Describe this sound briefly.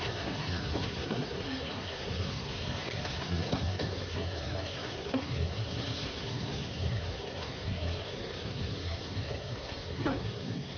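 Marinated chicken pieces sizzling in a hot oiled frying pan as they are tipped in from a plate and stirred with a wooden spatula.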